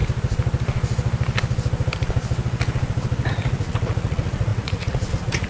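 An engine running steadily, a rapid, even low chugging with a few faint clicks over it.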